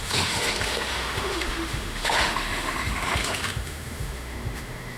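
Boiling water poured from a pot onto paste-coated rice in a stainless-steel cooking pot: a steady splashing pour with a louder gush a little over two seconds in. It tails off after about three and a half seconds.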